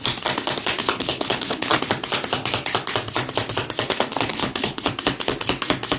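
A deck of oracle cards being shuffled by hand: a quick, even run of card clicks and snaps, many a second.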